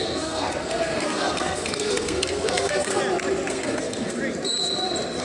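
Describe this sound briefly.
Spectators at a wrestling match shouting and cheering in an echoing gym, with scattered sharp knocks and slaps.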